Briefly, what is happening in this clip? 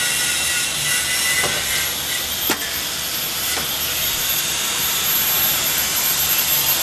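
Steady hiss over a low hum from a flat-top griddle and kitchen exhaust fan, with a few light knocks.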